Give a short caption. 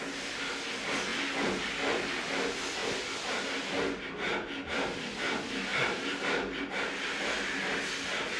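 Hand file scraping along a wooden shotgun stock in repeated strokes, rounding the comb.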